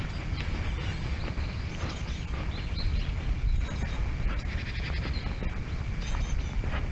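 Outdoor rural ambience: birds chirping on and off, loudest around the middle, over low uneven thumps and rustle from the camera being carried on foot, with a faint steady high drone underneath.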